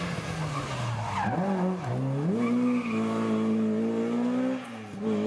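Rally car engine on a special stage: its pitch falls at first, then climbs in steps as the car accelerates up through the gears, with a short drop at each gear change, and is held high for a couple of seconds before another change near the end.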